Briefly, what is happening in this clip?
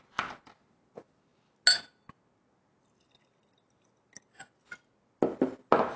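A glass whisky bottle and a nosing glass being handled. The cork stopper is drawn out with a few soft knocks and clicks.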